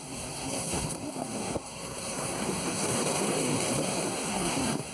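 Ocean surf washing up a sandy beach, the rush of water building to its loudest about halfway through and falling away sharply near the end.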